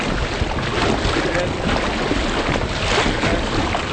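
Rushing whitewater splashing against an inflatable raft, a continuous churning noise with brief louder splashes.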